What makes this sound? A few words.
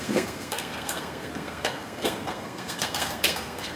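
binding posts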